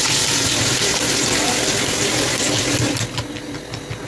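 Metal spoon stirring crisp chocolate cereal in chocolate milk in a plastic bowl: a steady run of small crackly clicks, with two sharper clicks about three seconds in.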